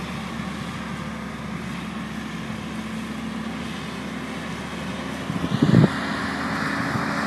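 Hive-carrying truck's engine running as it drives slowly across the field, its pitch creeping up. A brief loud buffet hits the microphone about five and a half seconds in.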